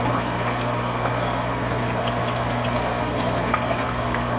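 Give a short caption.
Aquarium filter water trickling and splashing steadily into the tank, with a low steady hum underneath.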